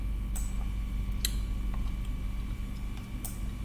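A low steady hum with three faint, short clicks: one about half a second in, one about one and a half seconds in, and one near the end.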